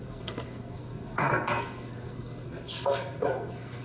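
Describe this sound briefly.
Kitchenware clattering: a small bowl and the blender jar are handled and set down on a granite countertop. The knocks come in two quick pairs.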